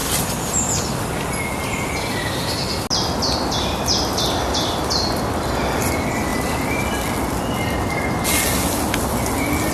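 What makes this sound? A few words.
bird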